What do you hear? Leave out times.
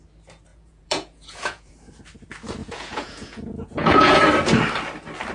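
Irregular knocks, clunks and scrapes of a monkey puzzle log and the metal parts of a wood lathe being handled, as the log is turned by hand and set up between the centres, with the tool rest being adjusted. No lathe motor is running.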